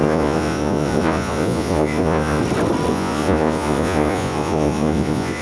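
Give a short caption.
A moving motorcycle on the road: its engine running under a steady loud rush of wind and road noise.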